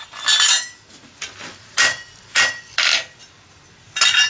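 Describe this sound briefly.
Hand hammer striking a red-hot mild steel flat bar held in a bending jig on the anvil, each blow a sharp metallic clank with a short ring.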